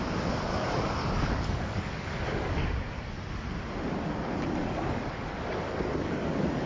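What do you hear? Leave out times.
Whitewater rapids of a river at high flow rushing and splashing close around a kayak, with wind and spray buffeting the action camera's microphone.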